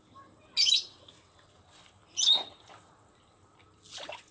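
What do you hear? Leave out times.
Catfish snapping up floating feed pellets at the water surface.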